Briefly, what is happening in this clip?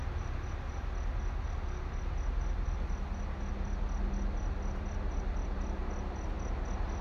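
Steady low rumble of a moving vehicle, with insects chirping in an even, rapid pulse high above it.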